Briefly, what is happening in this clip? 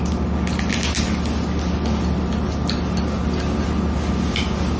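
Boiled crawfish being cracked and peeled by hand: several sharp snaps of shell breaking.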